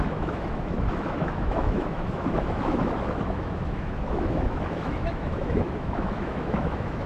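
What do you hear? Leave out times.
Shallow surf washing and breaking in choppy water, with wind buffeting the microphone in uneven gusts.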